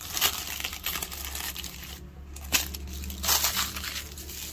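Thin tissue packing paper crinkling as it is crumpled by hand: dense crackling for the first two seconds, then a short pause and a few brief rustles about three and a half seconds in, growing quieter.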